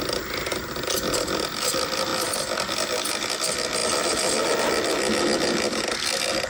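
RC rock crawler's small electric motor and geared drivetrain whirring under load as it climbs, with its tyres scraping on rock. The sound is faint and continuous, growing somewhat louder in the second half.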